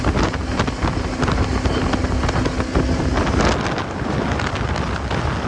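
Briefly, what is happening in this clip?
HTM performance boat on a high-speed run with its freshly re-jetted and tuned engine.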